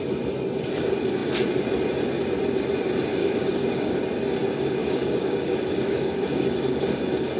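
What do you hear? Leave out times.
Gas forge burner running with a steady rushing noise.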